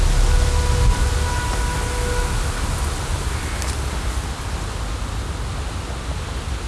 sanctuary for lizards, Alt-Treptow, Berlin - walk in wasteland
the prolongation of the old train embarkment is now fenced and declard as a sanctuary for lizards. walk through the area, summer evening, no lizards around.
(Sony PCM D50, DPA4060)